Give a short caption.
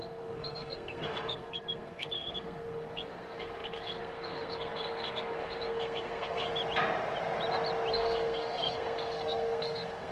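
Baby chicks peeping: many short, high peeps, coming in busy clusters and now and then pausing, over a steady low hum.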